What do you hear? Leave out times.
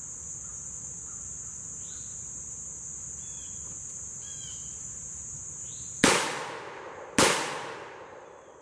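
Four shots from a stainless snub-nose revolver.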